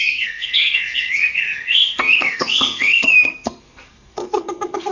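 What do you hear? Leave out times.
Chinese hwamei (hoạ mi) singing loudly in long runs of fast, varied whistled phrases.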